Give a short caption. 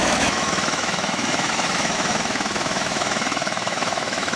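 MV-22 Osprey tiltrotors running on the ground with their rotors turning, a steady noise of turboshaft engines and rotors.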